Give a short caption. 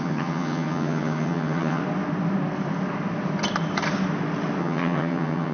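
Ice hockey rink sounds over a steady low hum.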